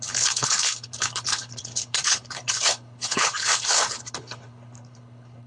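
Foil wrapper of a hockey card pack being torn open and crinkled in the hands, a run of crackling rips that stops about four and a half seconds in.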